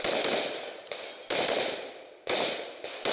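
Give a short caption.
Rapid rifle fire from a scoped rifle.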